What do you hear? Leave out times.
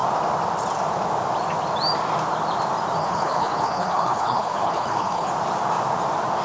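Shallow stream running steadily, a constant rushing, with birds giving short, high chirps here and there.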